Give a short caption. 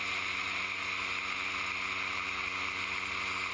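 Dominator gyroplane's engine and pusher propeller running steadily in cruise flight, heard from on board, with wind rush over the microphone.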